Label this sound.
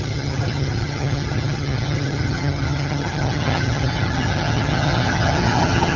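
car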